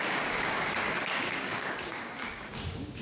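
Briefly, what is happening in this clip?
Audience applause.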